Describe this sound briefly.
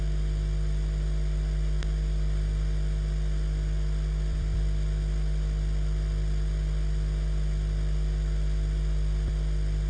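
Steady electrical mains hum on the audio line, a low buzz with a faint hiss over it and no program sound.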